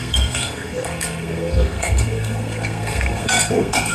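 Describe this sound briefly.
Metal spoons clinking and scraping against plates as two people eat, a scattering of short, irregular clicks.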